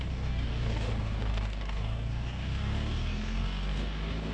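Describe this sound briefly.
Small pickup truck's engine running as the truck pulls away.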